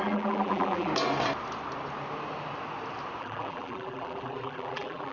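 Steady background hum and hiss, louder for the first second and a half, with a couple of light clinks about five seconds in as a metal ladle works a large aluminium stockpot.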